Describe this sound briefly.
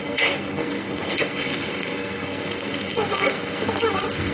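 Genjer (yellow velvetleaf) stir-frying in hot oil in a wok: steady sizzling, with a metal spatula scraping and knocking against the pan.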